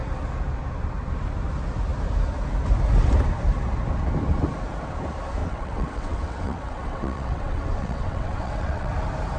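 Road and tyre noise heard inside a moving pickup truck's cabin: a steady low rumble, swelling louder for a moment about three seconds in.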